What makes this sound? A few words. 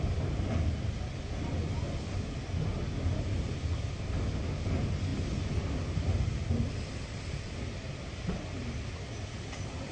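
wind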